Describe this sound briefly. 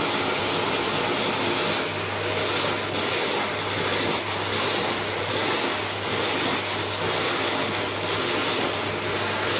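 Canister vacuum cleaner running steadily with its nozzle worked over a Newfoundland dog's thick coat.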